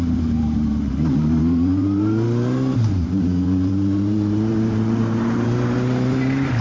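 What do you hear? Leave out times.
A road vehicle's engine accelerating through the gears.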